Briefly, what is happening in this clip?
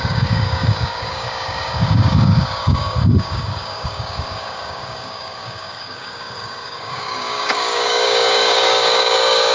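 Engine-driven power sprayer running with a steady hum while crop spray is pumped through a long hose.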